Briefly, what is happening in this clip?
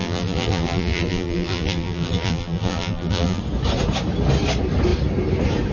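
Passenger railroad cars rolling past close by, their steel wheels clicking over the rail joints over a continuous low rumble.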